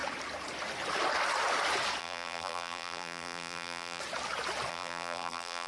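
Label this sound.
ocean waves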